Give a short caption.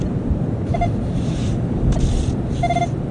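Metal detector beeping over a target: short mid-pitched tones, often in quick pairs, at irregular intervals. Steady wind buffets the microphone underneath, with occasional rushes of hiss.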